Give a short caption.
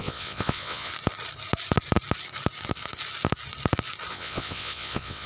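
Stick-welding arc burning an E7018 (LB7018) low-hydrogen electrode on a ductile iron pipe joint: a steady crackling hiss broken by frequent sharp pops.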